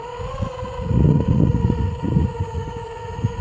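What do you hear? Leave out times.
Electric motors of a Blackout-clone FPV mini quadcopter whining at a steady pitch in flight.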